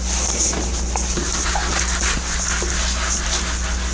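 A whiteboard being wiped clean, with faint rubbing strokes and small squeaks over a steady low hum.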